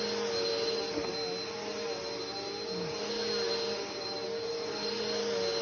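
Upright vacuum cleaner running on a rug: a steady motor hum with a thin high whine above it, the pitch wavering slightly as it is pushed over the pile.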